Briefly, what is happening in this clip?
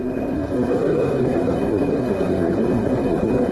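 Hand hammer striking hot spring steel on a steel anvil, each blow with a short metallic ring. A few blows.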